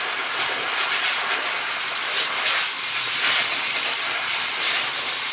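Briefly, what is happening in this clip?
Electric dog clippers shaving a Husky's thick double coat: a steady hiss of the blades cutting through dense fur.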